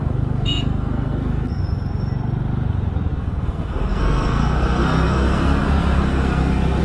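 Motor scooter engine running while the scooter rides through town traffic and picks up speed, with wind rushing over the microphone more strongly from about three and a half seconds in. A short horn toot sounds about half a second in.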